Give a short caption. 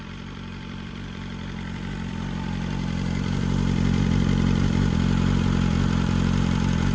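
A 2023 BMW M1000R's 999 cc inline-four idles through an SC Project slip-on exhaust.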